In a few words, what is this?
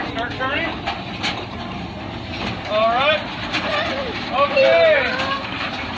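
voices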